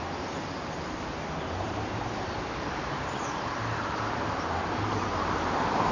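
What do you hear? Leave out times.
Steady street traffic noise with car and truck engines running.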